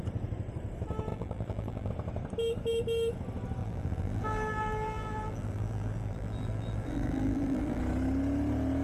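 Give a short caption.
Royal Enfield Shotgun 650's parallel-twin engine pulling away and accelerating through several gears, its pitch rising and dropping back at each shift. Vehicle horns sound in the traffic.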